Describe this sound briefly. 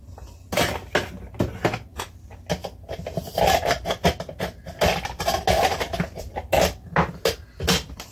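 Manual food chopper worked hard to mince onion.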